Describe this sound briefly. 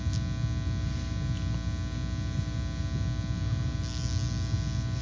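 Steady electrical hum and buzz in the recording's sound chain, made of a stack of steady tones over a low rumble.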